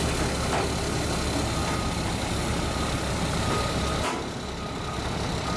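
Heavy diesel truck engine running steadily as it tows a house-moving trailer, its low rumble easing a little about three and a half seconds in. Short, faint high beeps from a backup alarm come and go from about one and a half seconds in.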